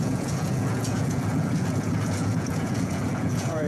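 Roller coaster train climbing its lift hill: a steady, heavy mechanical rattle from the lift and the car's wheels on the track.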